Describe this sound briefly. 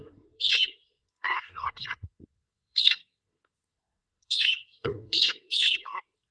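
Budgerigars chirping and chattering in short, quick clusters of high notes.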